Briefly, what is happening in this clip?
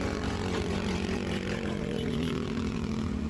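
Toyota Hilux pickup engines pulling hard up a very steep grade.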